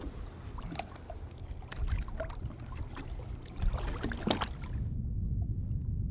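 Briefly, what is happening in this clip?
Water splashing and sloshing at the side of a boat as a pike is held in the water and released, with a few sharp knocks.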